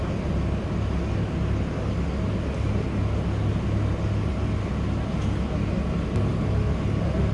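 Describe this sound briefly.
Steady low outdoor rumble with no distinct event standing out.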